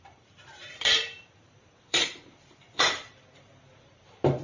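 Steel and aluminium kitchenware (an oil container's lid and pots) knocked and set down on a gas stove: four sharp metallic clanks, each ringing briefly, spread about a second apart.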